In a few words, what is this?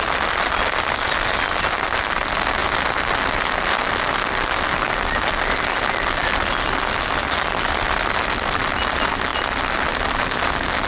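rain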